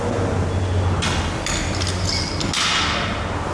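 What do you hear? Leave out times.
Rubber bumper plate being loaded onto a steel barbell sleeve: a few light metallic clinks.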